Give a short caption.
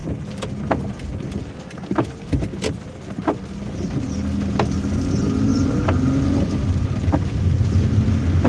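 Inside a car driving slowly in the rain: a steady low engine hum, with scattered sharp ticks of rain on the car and the windscreen wipers sweeping.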